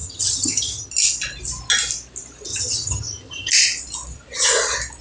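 Close eating sounds: rice and curry squished and kneaded by hand on the plate, with wet chewing and mouth smacks in irregular short bursts. The sharpest, loudest smack comes a little over three seconds in.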